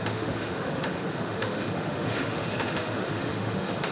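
Small irregular clicks and smacks of two people eating rice and curry with their hands from plates, a quick flurry of them a little past the middle, over a steady hiss.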